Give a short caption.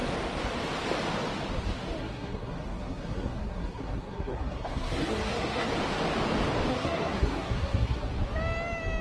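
Small Mediterranean waves breaking and washing up the shore in slow, swelling surges.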